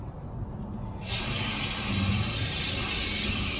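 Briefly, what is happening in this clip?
Aerosol spray grease hissing from a can in short bursts.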